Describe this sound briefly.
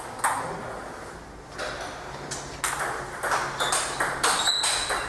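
Table tennis ball clicking off rackets and bouncing on the table.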